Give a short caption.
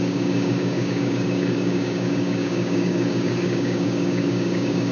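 Saltwater reef aquarium's pumps and circulating water running steadily: a constant low hum over an even hiss of moving water.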